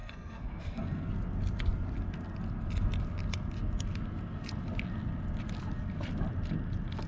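A low wind rumble on the microphone, with scattered sharp clicks and crinkles from cat-food pouches being squeezed out by hand.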